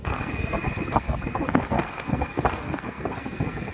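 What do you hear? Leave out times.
Wind buffeting the microphone on a moving motorcycle, with the bike's engine running underneath.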